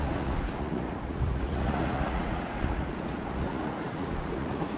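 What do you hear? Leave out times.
Small waves breaking and washing up a sandy beach, with wind buffeting the microphone.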